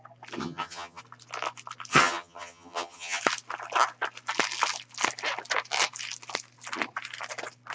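White packing wrap crinkling and rustling in quick irregular crackles as it is handled and pulled off a package.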